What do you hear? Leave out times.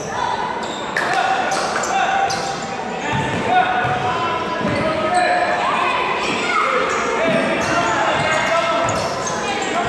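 Basketballs bouncing on a hardwood gym floor during a youth game, mixed with kids' voices calling out, all echoing in a large gymnasium.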